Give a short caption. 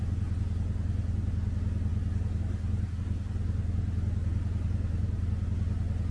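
A river passenger boat's engine running at a steady cruise, a deep constant drone heard on board.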